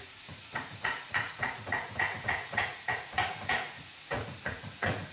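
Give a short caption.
Kitchen knife chopping blanched broccoli on a wooden cutting board.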